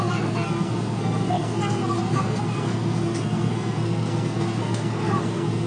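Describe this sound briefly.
Ginger strips frying in oil in a nonstick wok on a gas stove, over a steady low hum.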